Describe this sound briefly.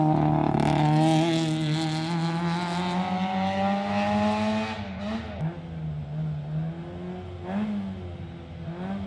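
Historic rally car engines revving hard, their pitch rising and falling again and again with gear changes and lifts of the throttle.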